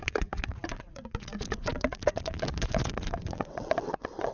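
Dense, irregular crackling clicks throughout, with a faint murmur underneath.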